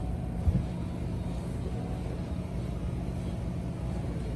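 Steady low machine hum, with one short dull knock a little under a second in.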